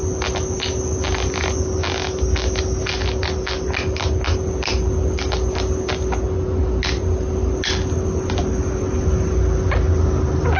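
Budgerigar clicking and tapping its beak at a mirror, a quick run of sharp clicks about four a second that thins out to a few single louder clicks, then a short chirpy warble near the end.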